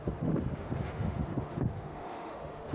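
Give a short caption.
Footsteps and handling noise while walking: irregular dull thumps and rustles as a handheld camera is carried and moved.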